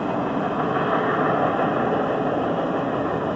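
CSX freight train passing, a steady rumble of its diesel locomotives that swells slightly about half a second in.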